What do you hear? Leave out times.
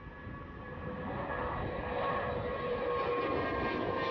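Twin rear-engined regional jet climbing out after takeoff and passing nearly overhead.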